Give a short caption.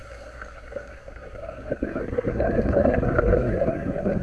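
Scuba breathing through a regulator underwater.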